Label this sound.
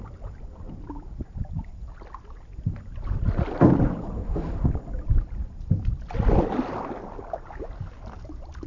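canoe paddle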